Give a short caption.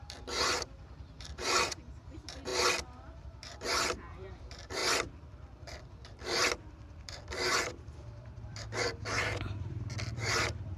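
Saw file rasping across the teeth of a handsaw to sharpen them.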